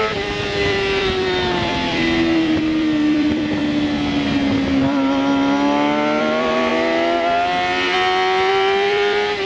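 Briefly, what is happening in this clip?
Yamaha R6's 600 cc inline-four engine at racing revs, heard from a camera mounted on the bike.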